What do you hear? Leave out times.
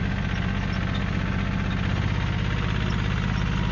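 Small John Deere tractor's engine running steadily as the tractor drives along, heard from the seat.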